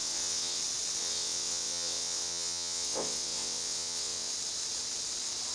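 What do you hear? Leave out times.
Steady, high-pitched insect chorus on a summer evening, heard through a security camera's hissy microphone.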